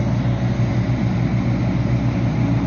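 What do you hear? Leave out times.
Sumitomo crawler excavator's diesel engine running steadily.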